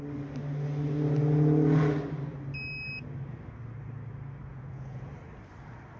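A car goes by, its engine swelling to a peak about one and a half seconds in and then fading away. About two and a half seconds in, the Autel TS408 TPMS tool gives one clear half-second beep as it reads the tyre-pressure sensor. A short beep with key clicks follows near the end as its buttons are pressed.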